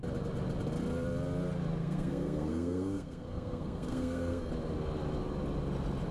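Husqvarna TE300i two-stroke enduro engine under throttle on the move. It opens up under half a second in, rises then falls in pitch over a second or so, eases off briefly and then pulls steadily.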